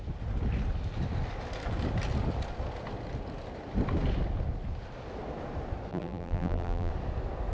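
Wind buffeting the microphone in gusts, over a low rumble of vehicles.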